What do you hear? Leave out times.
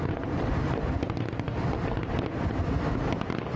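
Dense barrage of aerial fireworks shells bursting over a harbour, a close-packed run of sharp bangs and pops without a break.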